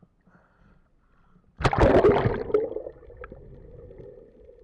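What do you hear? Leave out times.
Muffled water sloshing and gurgling heard underwater through an action camera's housing.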